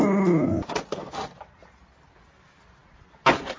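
Pit-bull-type dog giving one drawn-out, wavering howl-like moan about a second long, followed by a few short clicks. A brief loud noise comes near the end.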